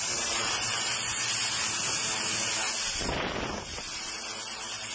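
Large multirotor drone hovering close overhead, its propellers giving a steady hum under a rushing hiss of rotor wash on the microphone. A louder rush comes about three seconds in, then it settles a little lower.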